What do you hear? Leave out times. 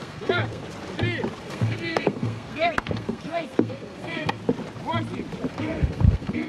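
Dragon boat crew paddling.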